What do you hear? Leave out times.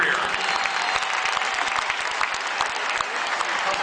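Audience applauding steadily, with a few voices and shouts mixed in.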